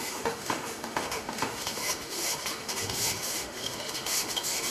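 Steel spoon stirring sugar and water in a stainless steel pot, scraping and clinking against the bottom and sides over and over while the sugar dissolves for a syrup.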